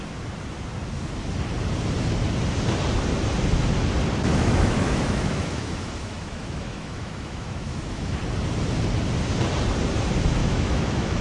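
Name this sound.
ocean surf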